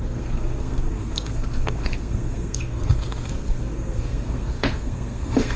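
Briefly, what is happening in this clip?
A person chewing a mouthful of grilled lamb chop.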